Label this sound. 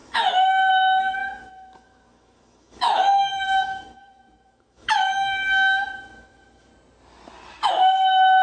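lemur, polar bear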